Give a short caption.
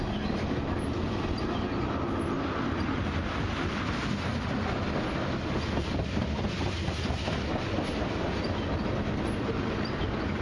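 Loaded ethanol tank cars of a long freight train rolling steadily past: a continuous rumble of steel wheels on the rails, with faint clicks recurring at fairly even spacing.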